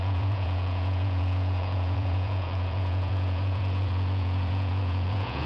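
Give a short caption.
Kawasaki GPX600R's inline-four engine idling steadily from cold, started without the choke.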